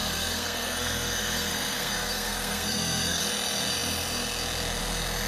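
Chemical Guys TORQ 10FX dual-action polisher running steadily at its lowest speed setting, its orange foam cutting pad spreading scratch and swirl remover over a car's painted hood.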